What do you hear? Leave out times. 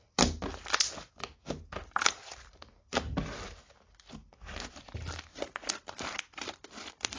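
Hands squishing, stretching and folding a thick clear slime mixed with highlighter makeup and glitter, giving a rapid run of sharp, wet clicking pops as trapped air bursts.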